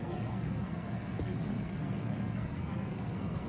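Steady low drone of an electric air blower keeping an inflatable bounce house up, with one light knock about a second in.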